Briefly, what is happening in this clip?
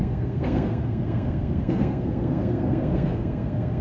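Hankyu 7000 series electric train running, heard from inside the car: a steady rumble of wheels on rail, broken by irregular clicks of the wheels over rail joints.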